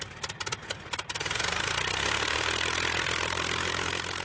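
Engine starting: a fast sputter of firing pulses for about the first second, then it smooths into a loud, steady run that cuts off suddenly at the end.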